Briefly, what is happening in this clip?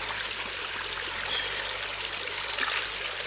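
Shallow stream running over rocks, with a few brief splashes from hands and a duck carcass being rinsed in the water.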